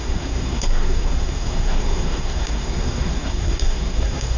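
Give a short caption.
Five faint, sharp computer mouse clicks at uneven intervals, over a low steady room hum.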